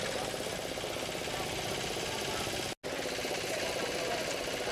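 A steady engine running, with indistinct voices mixed in. The sound cuts out completely for an instant about three seconds in.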